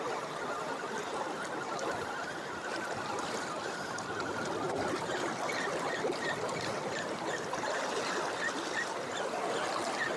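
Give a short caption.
Small sea waves washing against shoreline rocks, with water trickling among them: a steady wash with a few light knocks.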